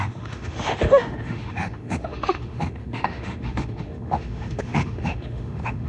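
A pet dog making short vocal sounds while it plays, among many quick clicks and scuffs. The loudest sound comes about half a second in.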